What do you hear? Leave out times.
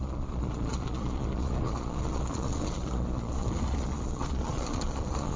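Mountain bike running fast down a dirt trail: a continuous muffled rumble of tyres on dirt, broken by frequent knocks and rattles from the bike over bumps.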